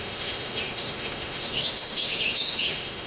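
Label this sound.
birds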